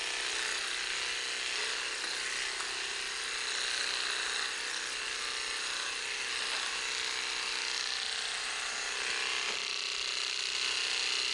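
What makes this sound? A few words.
hair clipper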